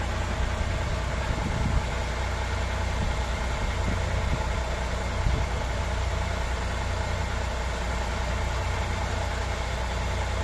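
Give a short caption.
Heavy diesel engine idling, a steady low drone that stays even throughout.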